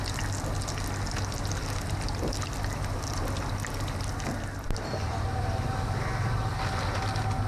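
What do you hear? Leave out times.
Battered telebhaja fritters deep-frying in a large kadai of hot oil.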